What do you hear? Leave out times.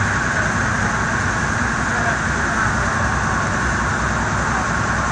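Steady drone of a river passenger boat's engine under way, mixed with rushing water and wind, heard from the open deck.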